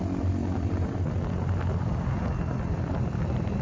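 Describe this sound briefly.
Mutt Akita 125's single-cylinder engine running at a steady cruise through a slash-cut exhaust repacked with glass fibre, a constant drone with wind noise over the microphone.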